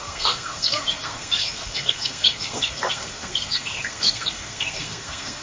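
Birds chirping and calling in many short, irregular notes.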